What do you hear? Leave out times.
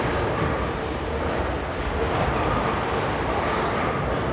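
Steady, loud indoor ambience of a busy shopping mall: a continuous echoing din of crowd and movement with no single sound standing out.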